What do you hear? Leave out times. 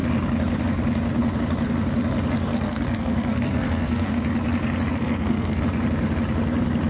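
Jet boat's big-block Ford V8 running steadily at low, near-idle speed, an even drone with no change in pace.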